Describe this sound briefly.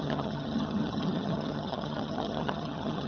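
Steady rain during a thunderstorm.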